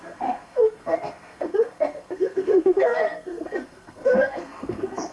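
Young children's voices in short, high squeals, cries and laughter as they wrestle and play-fight.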